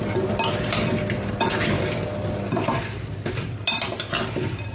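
A metal utensil stirring oiled, seasoned chunks of potato, bell pepper and carrot in a glass mixing bowl: a wet, slithering rustle with irregular clinks of metal against the glass.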